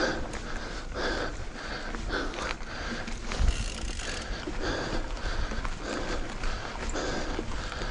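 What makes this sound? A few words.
heavy breathing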